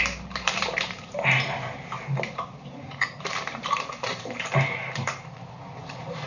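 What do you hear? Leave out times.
Crinkling and rustling of a bag of sour gummy candies being handled, in many short, irregular crackles, with chewing and mouth noises in between.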